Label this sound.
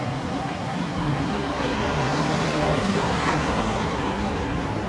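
traffic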